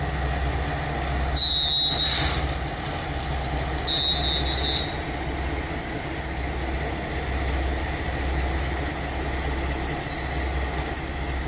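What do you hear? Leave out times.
JR Shikoku 1500-series diesel railcars idling at a station platform, a steady low pulsing rumble.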